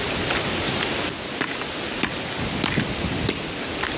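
Machete chopping into a coconut braced against a palm trunk, four sharp strikes about 0.6 s apart in the second half, as the nut is hacked open.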